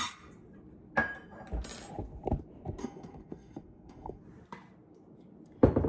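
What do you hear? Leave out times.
A measuring spoon clinking and scraping against a glass jar of yeast and a stainless steel mixing bowl.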